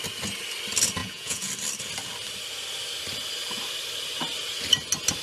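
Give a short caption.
Electric hand mixer running steadily with a high motor whine, its beaters whipping butter and custard cream and ticking against a glass bowl.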